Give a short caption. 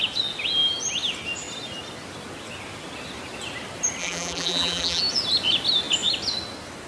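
Several birds chirping and trilling in repeated bouts over a steady outdoor hiss.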